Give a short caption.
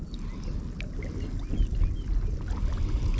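Water splashing and trickling at the edge of the water.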